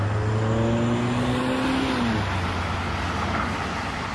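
Road traffic on a bridge: a car passes close by and drives off, its engine note dropping in pitch a little over two seconds in, over a steady hiss of tyres and traffic.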